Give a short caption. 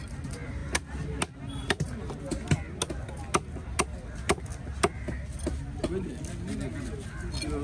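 Large fish-cutting knife chopping diamond trevally into chunks on a wooden chopping block.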